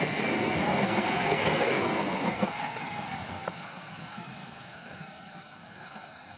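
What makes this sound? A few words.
train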